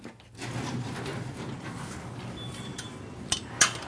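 Room tone with a low steady hum, then a few sharp knocks and clinks near the end from a man walking in carrying a metal tripod, its legs and his steps striking the concrete floor.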